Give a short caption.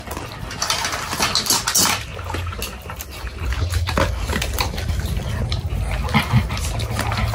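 A puppy making small noises amid light clicks and scuffles.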